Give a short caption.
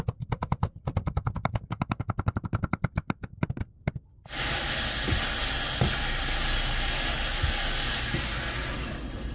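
Chef's knife chopping on a wooden cutting board.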